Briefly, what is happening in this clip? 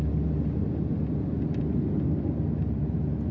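Minivan driving along the road: steady engine running and road rumble.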